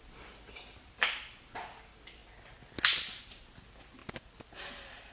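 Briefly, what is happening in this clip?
Full-face snorkel mask being pulled on and its head straps adjusted: scattered short rustles, clicks and sharp snaps of strap and plastic.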